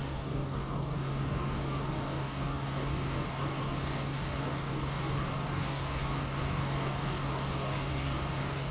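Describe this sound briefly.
Helicopter running with a steady, loud drone: a strong low hum under a dense hiss.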